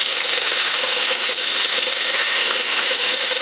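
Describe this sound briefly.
Drill on a low speed turning a paddle mixer through thinset mortar in a plastic bucket: a steady motor whine with gritty churning.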